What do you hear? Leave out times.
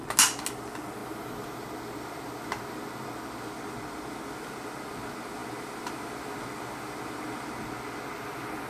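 A butane mini torch lighter.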